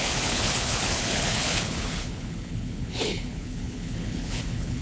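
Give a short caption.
High-pressure water spray from a Wash World Razor touchless car wash hitting the body of an empty cargo van, heard from inside the van as a steady hiss.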